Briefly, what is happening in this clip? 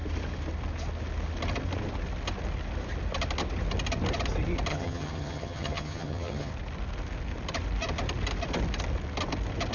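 Inside a vehicle crawling over a rough gravel track: the engine and tyres give a steady low rumble.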